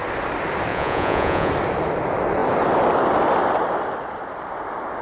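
Waves breaking and washing up a shingle beach: one surge swells to its loudest a little past halfway and then falls away.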